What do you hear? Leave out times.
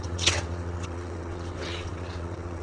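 Close-miked crisp bites and chewing of crunchy fried food and a cucumber slice: a handful of sharp crunches.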